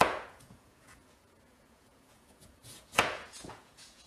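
A chef's knife chopping down through raw peeled pumpkin and striking the cutting board: two sharp chops about three seconds apart, with a few lighter knocks of the blade around the second.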